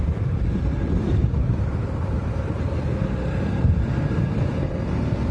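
Motorcycle riding along a road: a steady engine and wind-and-road rumble on the rider's microphone.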